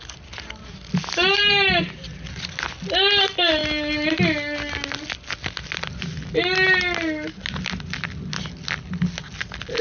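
Paper crinkling and crunching in many small crackles as a homemade paper squishy, drawn on in marker, is squeezed and handled. A young girl's wordless high voice sounds three times over it.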